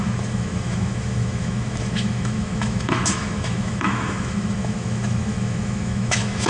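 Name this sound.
tennis ball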